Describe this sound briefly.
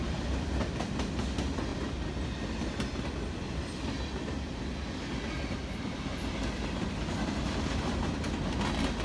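Freight cars rolling past: a loud, steady rumble of steel wheels on rail, with repeated clacks as the wheels cross rail joints.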